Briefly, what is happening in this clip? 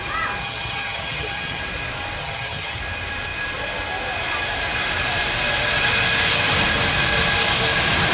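Airbus A330-900neo's Rolls-Royce Trent 7000 turbofans spooling up for takeoff.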